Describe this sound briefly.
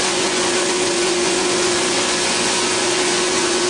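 Log-milling machine running steadily: a loud, even rush of machine noise with a constant hum.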